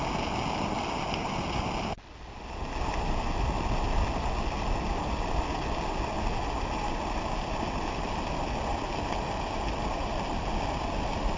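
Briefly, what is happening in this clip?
Steady rushing of hot-spring water running down white travertine terraces.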